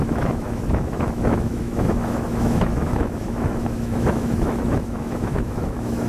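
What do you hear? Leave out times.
Motorboat engine running steadily with an even low hum, under wind buffeting the microphone and water rushing past the hull.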